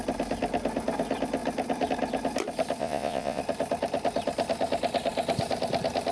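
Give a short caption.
Handmade model saddle steam engine running steadily.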